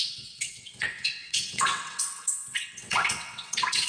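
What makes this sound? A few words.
water drip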